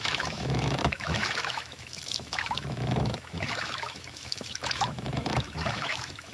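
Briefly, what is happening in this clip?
Oars rowing a small boat.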